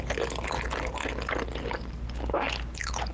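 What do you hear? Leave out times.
Close-miked biting and chewing of sauce-glazed crispy fried chicken (KFC smokey barbecue chicken): many sharp, irregular crunches from the coating as it is bitten and chewed.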